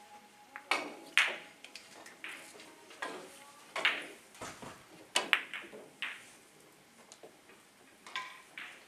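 Carom billiard balls clicking in a three-cushion game: sharp clicks of cue tip on ball and ball striking ball, about nine at uneven intervals, several coming in quick pairs, the loudest pair about a second in.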